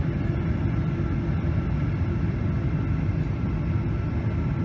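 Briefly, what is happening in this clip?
Steady cabin noise of a Boeing 777-200 on descent, heard from a window seat over the wing: a deep drone of airflow and the Pratt & Whitney engines, with a faint steady whine above it.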